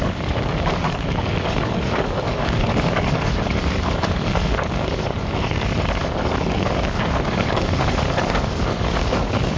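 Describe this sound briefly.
Wind rushing over the microphone held outside a fast-moving passenger train, mixed with the steady running noise of the coaches on the track.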